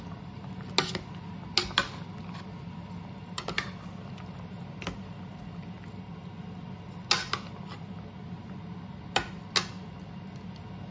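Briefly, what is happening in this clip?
A porcelain ladle clinking and scraping against a stainless steel pot while stirring thick gravy with meat and vegetables.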